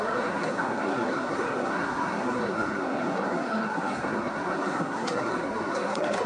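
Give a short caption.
Steady running noise inside a Shinkansen passenger car.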